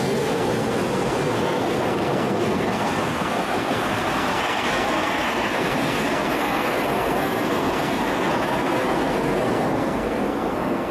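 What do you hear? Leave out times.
Tobu 20050-series electric commuter train pulling away from the platform and accelerating past.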